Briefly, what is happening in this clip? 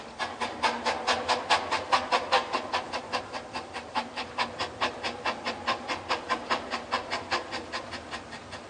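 2005-built Quarry Hunslet 0-4-0 saddle tank steam locomotive working.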